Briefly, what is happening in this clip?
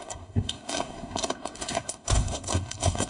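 Hands opening a cardboard display box with a clear plastic window: irregular light clicks and taps of card and plastic.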